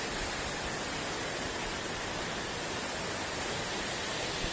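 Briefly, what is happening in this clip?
Waterfall pouring over rock ledges into shallow pools.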